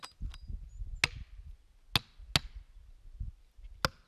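Hatchet chopping into firewood on a stump: four sharp, loud strikes about a second apart, with a couple of fainter knocks at the start.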